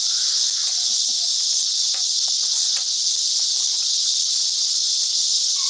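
Loud, steady high-pitched buzz of an insect chorus, unbroken throughout, with a few faint clicks and scuffles underneath.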